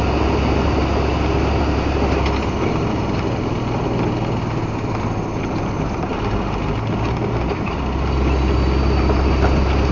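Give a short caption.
Western Star snowplow truck's diesel engine running steadily as the truck drives, heard from the cab, with a rough scraping noise from the plow blade on the snowy road. The low engine drone shifts in pitch a few times.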